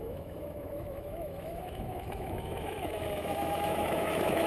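Brushless electric RC speedboats running fast on the water: a motor whine with overtones that wavers in pitch and grows steadily louder as the boats come closer.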